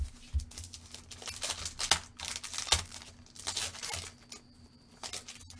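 Foil trading-card pack being torn open by hand, the wrapper crinkling and tearing in a quick run of sharp crackles.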